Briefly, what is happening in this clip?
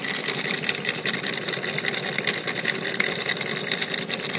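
Model Stirling engine running fast, a steady rapid clatter from its piston and spinning flywheels, driving a belt-driven Wilesco model hacksaw that saws through a toothpick.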